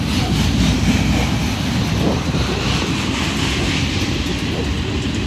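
Norfolk Southern mixed freight train's cars rolling past: a steady, loud rumble of steel wheels on the rails, with a few faint clicks.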